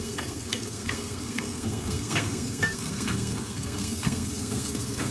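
Chopped onion frying and sizzling in oil in a stainless steel pan, with scattered clicks as it is stirred.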